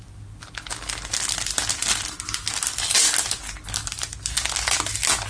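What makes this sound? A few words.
plastic packaging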